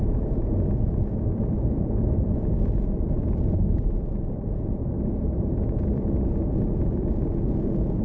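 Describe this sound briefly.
Hyundai Kona Hybrid driving along the road.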